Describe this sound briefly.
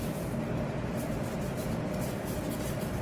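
Steady low room hum with faint, irregular rustling and soft handling noises from plastic-gloved hands pinching and shaping bread dough.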